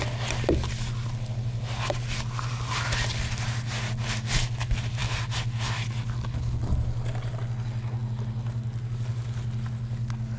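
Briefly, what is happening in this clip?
Water-soaked gym chalk crumbled and crushed by hand, crackling and scraping, with a few sharp snaps. A steady low hum runs underneath.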